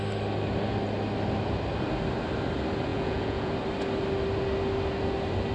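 Steady roar of High Falls, a large waterfall, its water pouring down over the rocks.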